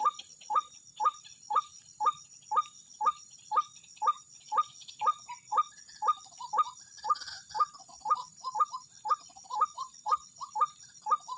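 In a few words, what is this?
waterhen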